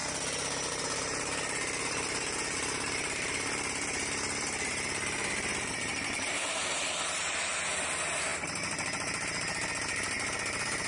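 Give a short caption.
Borewell drilling rig's down-the-hole air hammer drilling: a loud, steady, rapid hammering over the running engine and air compressor, as compressed air blows dust and rock cuttings out of the hole.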